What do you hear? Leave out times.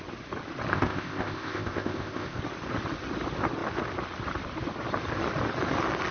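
Strong wind buffeting the microphone over rough sea rushing and breaking along a cargo ship's hull, a continuous rushing noise that swells louder in irregular surges.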